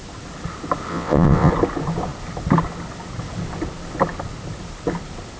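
Kayak paddling: double-bladed paddle strokes splashing and knocking against the sailing kayak's hull. The loudest cluster of splashes comes about one and a half seconds in, followed by single strokes about every second and a half.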